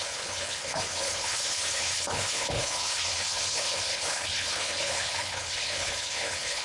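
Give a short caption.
Pasta frying in a pan with a steady sizzle.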